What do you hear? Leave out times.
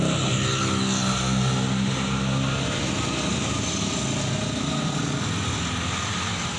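Street traffic.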